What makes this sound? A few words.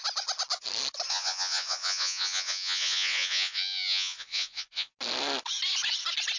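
sound effect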